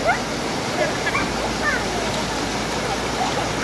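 Steady rush of a flowing river, with faint voices over it.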